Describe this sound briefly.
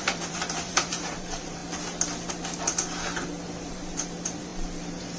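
Silicone pastry brush dabbing and sweeping ghee over a thin disposable aluminium foil tray: irregular light taps and crinkles of the foil, over a steady low hum.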